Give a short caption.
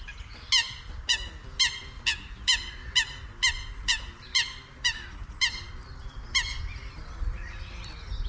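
A goose honking over and over.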